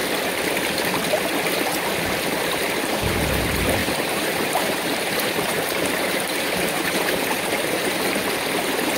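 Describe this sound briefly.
Steady rush of running water, like a stream, with no change in level.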